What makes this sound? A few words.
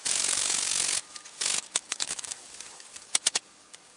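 flywheel scrubbing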